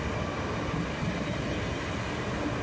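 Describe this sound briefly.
NS double-deck electric train pulling away and running past: the traction motors whine in several tones that climb steadily in pitch as it picks up speed, over a rumble of wheels on rail that grows louder.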